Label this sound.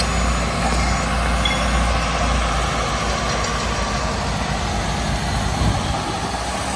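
truck engine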